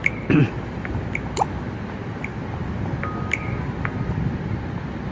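Small water sounds from a swampy pool: scattered drips and plinks, a low thump soon after the start and a quick rising plop near the middle, over a steady low outdoor background noise.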